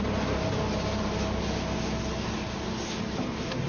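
A cloth rubbing over the bare wood of a carved gụ armchair seat, a steady rustling wipe. Liquid is being wiped on to bring up the grain as a finish would.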